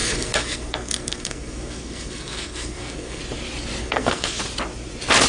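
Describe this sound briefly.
Paper instruction sheets being unfolded and handled.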